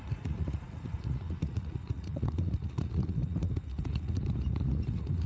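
Wind buffeting the microphone of a camera on a moving bicycle, heard as an uneven low rumble, with scattered light knocks and rattles from the bike rolling over paving stones.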